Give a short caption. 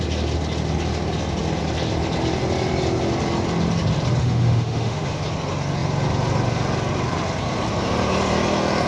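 Steady street traffic noise.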